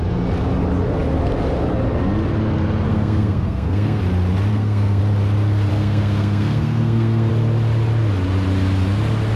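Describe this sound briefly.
Sea-Doo jet ski engine running under way, its pitch rising and dipping a few times with the throttle, over the rush of water and wind.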